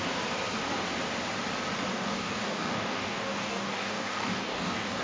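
Steady, even rushing noise of the boat ride's indoor jungle hall, with a faint low hum in the middle.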